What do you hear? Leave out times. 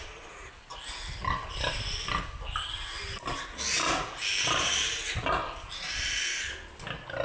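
A piglet squealing in several loud, high bursts.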